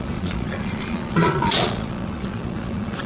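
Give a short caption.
Eating sounds at a table: a few short, sharp clicks and smacks.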